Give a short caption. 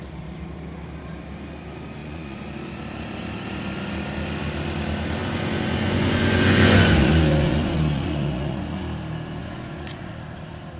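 A motor vehicle passing on a road.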